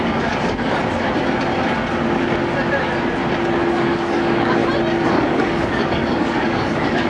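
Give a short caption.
A JR West Series 115 electric train running along the track, heard from inside a passenger car: a steady rumble of wheels on rail.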